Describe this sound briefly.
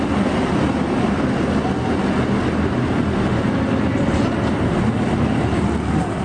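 Engines of a pack of small stock-style arena race cars running together around an indoor oval: a loud, continuous drone of several engines at once, their pitches rising and falling as the cars accelerate and pass.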